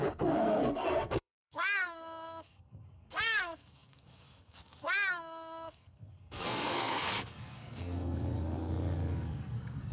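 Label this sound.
wild cat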